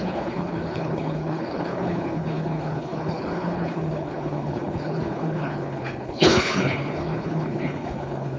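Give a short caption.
Electric forge blower running with a steady low hum that sags a little in pitch, turned down to lower the fire's heat.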